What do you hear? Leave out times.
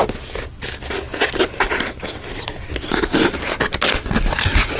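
Cardboard camera box being handled and opened: a run of rustling, scraping and small clicks from the flaps and packaging.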